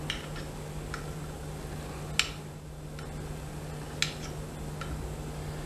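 Scattered sharp clicks and taps against a glass baking dish as set halwa is cut and pried loose, the loudest about two and a half seconds in, over a steady low hum.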